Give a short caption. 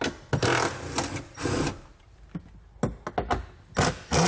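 Cordless driver with a 10 mm socket running in short bursts as it backs out the bolts holding a plastic cargo-floor cover, in about three groups of bursts with pauses as it moves from bolt to bolt.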